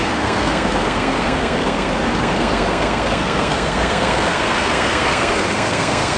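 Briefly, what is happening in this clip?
Steady road traffic noise, the engines and tyres of passing cars blending into an even hum.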